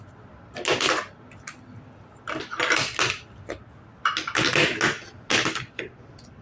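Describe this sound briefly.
Hard plastic toy kitchen pieces (play food, toy spoons, forks and plates) being picked up and set down on a tabletop: a string of light clacks and rattles with short pauses between them.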